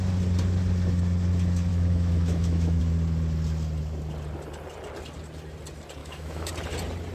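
A vehicle engine running with a steady low hum that fades away about four seconds in, leaving a quieter rumble with a few light clicks near the end.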